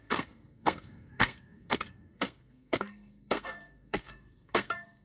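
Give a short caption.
A hand hoe chopping into dry, clumpy soil.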